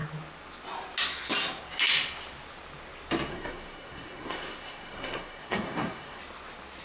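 An adjustable wrench and other metal hand tools clinking and knocking against a chrome toilet flush valve and its fittings while it is tightened: about six sharp metallic clinks, the loudest about two seconds in.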